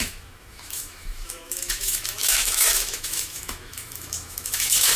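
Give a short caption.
Packaging of a retail box of basketball trading cards being torn open and handled: irregular crinkling and ripping of wrapper and cardboard, with short quieter gaps.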